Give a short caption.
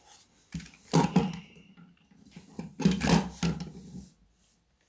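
Plastic clicks and knocks of Lego pieces being handled as wheels are pushed onto a Lego car.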